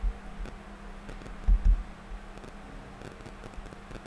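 A few soft computer mouse clicks as a text box is opened for editing, with dull low thumps, the loudest a little under two seconds in.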